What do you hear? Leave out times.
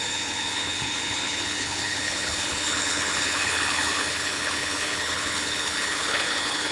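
Dirt Devil Platinum 1000 bagged upright vacuum cleaner running steadily on its lowest power setting: a steady motor whine over rushing air, working.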